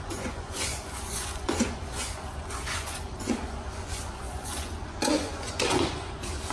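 Seasoning granules shaken from a small plastic container onto meat in a plastic bowl: soft, hissy shakes repeating every fraction of a second, with a few light knocks.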